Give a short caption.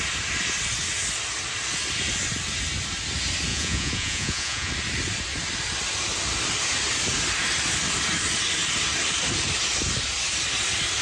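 Steam locomotive letting off steam: a loud, steady hiss that swells and eases.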